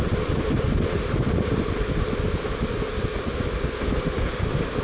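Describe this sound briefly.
Wind buffeting the microphone of a camera mounted on a moving Honda Gold Wing 1800 motorcycle, a steady, gusty rush from riding at road speed, with road and motorcycle noise beneath it.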